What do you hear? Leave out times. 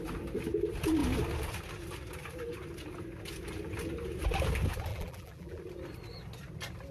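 A flock of racing pigeons cooing over one another, many low rolling coos overlapping throughout.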